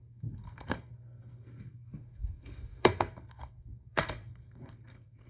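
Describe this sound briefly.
Hands handling a plastic DVD case and loading the disc into a game console: a run of sharp plastic clicks and snaps.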